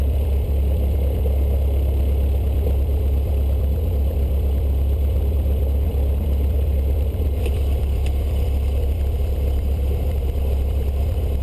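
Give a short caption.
Cessna 152's four-cylinder Lycoming O-235 engine and propeller running at low taxi power, a loud, steady low drone heard from inside the cockpit.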